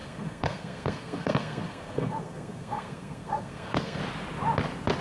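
Aerial firework shells bursting in a professional display: about seven sharp bangs at irregular intervals, two of them close together about one and a half seconds in, over a steady hiss.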